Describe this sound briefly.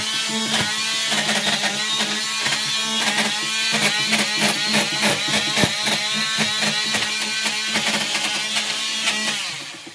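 Corded electric rotary hammer with a chisel bit running in hammer mode, chipping old plaster off a brick wall with a steady, rapid hammering.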